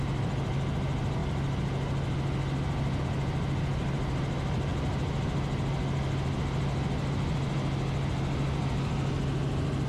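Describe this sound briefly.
Robinson R44 helicopter in flight: a loud, steady drone of rotor and engine with a constant low hum.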